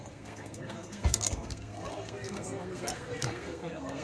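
Cards and chips being handled on a casino table: a few sharp clacks, the loudest with a soft thump just over a second in, over a babble of voices.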